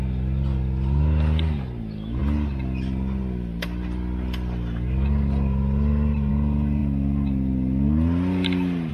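Can-Am Maverick X3 XRC's turbocharged three-cylinder engine working hard as the UTV crawls up a steep, rutted climb. The revs hold mostly steady, dip and pick up again a couple of times with the throttle, and there are a few sharp knocks from the wheels and chassis over the ruts.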